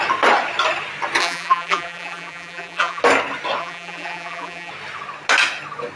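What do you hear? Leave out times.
An aluminium pot and a metal kadhai clank together on a gas stove, about six sharp knocks, as boiled dal is poured into a hot ghee tadka of cumin and hing. A steady hiss runs underneath the knocks.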